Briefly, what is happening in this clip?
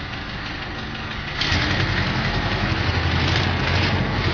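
V8 engine of a 1934 Ford hot rod starting and running with a rapid, even beat.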